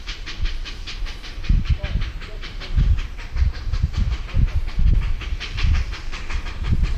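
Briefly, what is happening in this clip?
Robert Dollar #3 steam locomotive working as it approaches.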